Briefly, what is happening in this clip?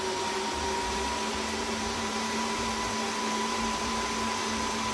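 Kenwood Cooking Chef stand mixer motor running.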